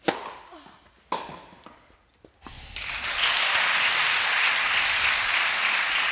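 Tennis ball struck by racquets, two sharp echoing hits about a second apart and a fainter one after, in an indoor hall. About two and a half seconds in, the crowd starts applauding the finished point and keeps on steadily.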